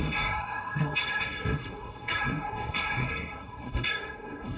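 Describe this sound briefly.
Locomotive bell on NCRR No. 17 'York', a 4-4-0 steam locomotive, ringing in steady repeated strokes as the engine moves, over the locomotive's low running sound.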